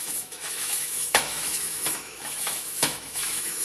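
Hands kneading minced chicken breast with spices and cornstarch in a plastic tub: quiet wet handling sounds, with about four short knocks.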